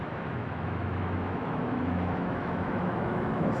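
Steady background noise with a faint low hum and no distinct events.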